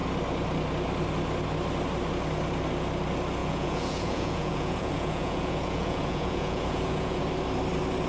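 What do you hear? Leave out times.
Scania coal-hauling truck pulling a double side-dump trailer, its diesel engine running steadily as it moves slowly through mud.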